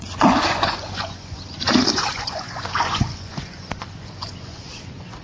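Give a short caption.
A hooked fish splashing and sloshing at the water's surface in irregular bursts as it is played on a rod.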